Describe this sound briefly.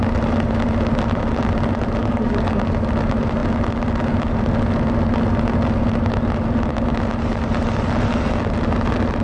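Convoy of heavy trucks (Volvo FH and Scania tractor units) rolling along a wet road.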